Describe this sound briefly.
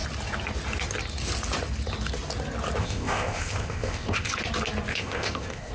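A small dog eating from a dish of rice mixed with dry kibble and shredded chicken: scattered chewing clicks.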